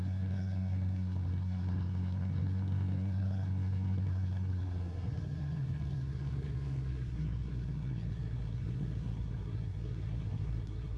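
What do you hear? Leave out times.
Exhaust of a 2013 BMW 550i's N63 twin-turbo V8 with the mufflers deleted, on a cold start at freezing.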